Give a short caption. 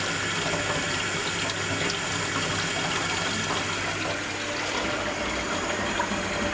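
Kitchen tap running steadily, its stream splashing over a hand-held giant African land snail and into a stainless steel sink.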